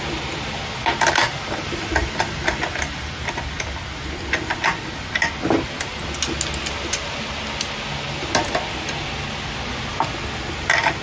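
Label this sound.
hand tools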